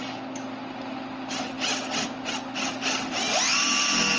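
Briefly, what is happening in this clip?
Cordless driver driving large screws through an electric motor's mounting foot into a wooden workbench. It gives a few short bursts.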